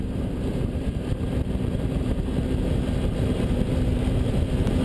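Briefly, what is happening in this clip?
Honda Elite 80 scooter's small single-cylinder engine running under way, a steady engine hum over a constant rush of noise, picked up by a camera mounted on the front of the scooter.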